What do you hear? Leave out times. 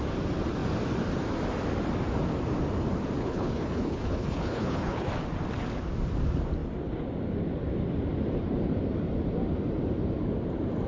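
Ocean surf breaking and washing up the shore, with wind buffeting the microphone.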